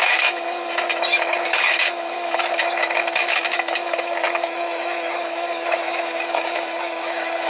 Mine 7 is the only active mine in Longyearbyen and provides the town with coal. The recordings are from in the mine. The noise level inside is immense and I recorded by using contact mics on the different infrastructure connected to the machinery. The field recording is a part of The Cold Coast Archive.